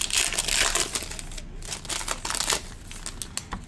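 Foil trading-card pack crinkling loudly as it is torn open. After about a second and a half this gives way to quieter rustles and clicks as the clear acetate cards are slid out and handled.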